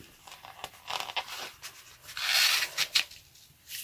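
Elastic cord drawn through a punched hole in a craft-foam cover and slid over the foam, a rubbing, scraping rasp with light handling clicks. The loudest stretch of rasping comes a little past halfway and lasts under a second.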